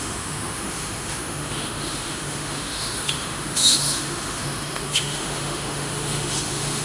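Steady outdoor hum with a scattering of short, high-pitched animal chirps and squeaks. The loudest comes about three and a half seconds in.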